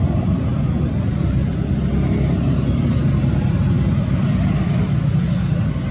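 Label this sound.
vehicle engine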